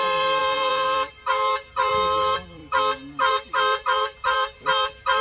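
Vehicle horn honking: one long blast of about a second, two shorter blasts, then a run of about eight quick toots.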